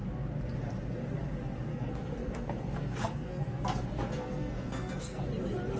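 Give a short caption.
Metal spatula clinking and scraping on a steel teppanyaki griddle.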